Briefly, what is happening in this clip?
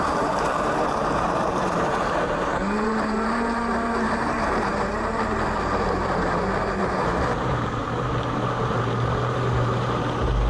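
Electric countertop blender running, grinding raw chicken with a little water into meatball paste.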